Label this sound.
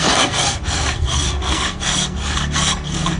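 machete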